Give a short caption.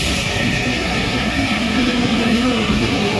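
Italo high-speed electric train passing close by.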